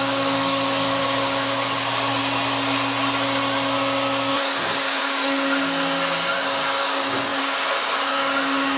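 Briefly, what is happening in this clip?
CNC router spindle whining at high speed while its bit cuts into a Spanish cedar board, a steady machine whine over the hiss of wood being cut.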